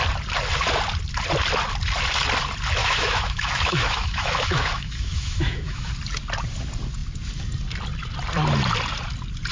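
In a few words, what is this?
water splashing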